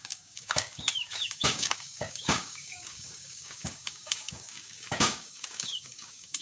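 Wood cooking fire crackling with sharp irregular pops, while birds, likely chickens or chicks, give short high chirps that fall in pitch, a few times half a second in clusters.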